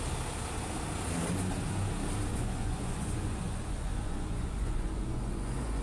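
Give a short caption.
Steady road traffic with vehicle engines passing, their low drone swelling and fading.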